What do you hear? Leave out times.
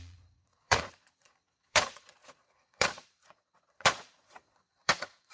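Machete chopping a bamboo pole.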